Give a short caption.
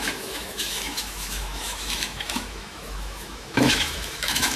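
Small paper ephemera pieces (tags, tickets and cards) being rustled and shuffled through by hand in a small bin, with a few sharp knocks and clatters.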